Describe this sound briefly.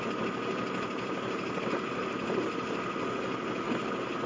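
Powered grinding mill with a metal funnel hopper running steadily as ginger is fed in and milled into powder, a constant motor whine over a dense grinding rumble.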